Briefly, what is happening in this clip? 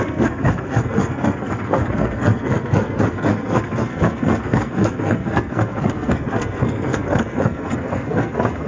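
Jaw crusher running with stone blocks in its chamber, the jaw working in a steady rhythmic beat as the rock is cracked and ground.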